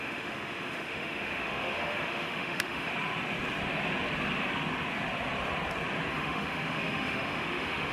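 Airbus A320-family airliner's twin jet engines running at taxi power: a steady rumble and hiss that grows slightly louder as the aircraft rolls closer. A sharp click about two and a half seconds in and a short low thump near the end.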